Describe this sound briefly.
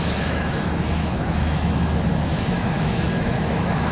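Twin-turboprop Beechcraft King Air taxiing on low power: a steady propeller and engine drone that grows slightly louder as the aircraft turns toward the listener.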